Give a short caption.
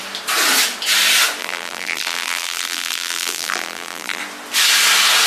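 Handheld bidet sprayer hissing in about four short bursts as water sprays into a toilet bowl, the first burst the loudest.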